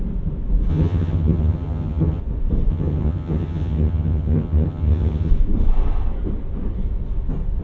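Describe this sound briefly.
Renfe Class 447 electric commuter train running on the line.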